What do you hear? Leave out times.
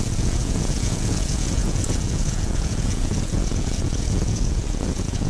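Nissan Terrano fording a river: a steady low rumble of the engine and of water washing against the body, heard from inside the cabin.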